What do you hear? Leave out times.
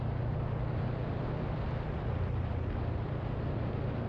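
Motorcycle engine running steadily under way, with wind and road noise, heard from the rider's position on the bike.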